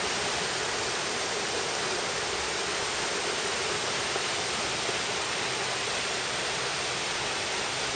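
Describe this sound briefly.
Steady rush of a mountain torrent, an even hiss of running water.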